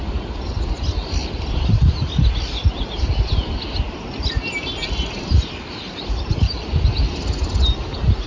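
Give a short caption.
Small birds chirping and singing over a faint steady hiss.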